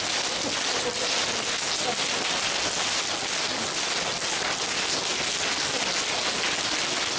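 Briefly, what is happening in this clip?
Paida self-slapping: many open hands slapping on bare arms at the inner elbow, merging into a dense, steady patter like heavy rain.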